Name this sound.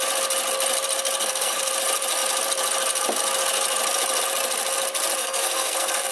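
lathe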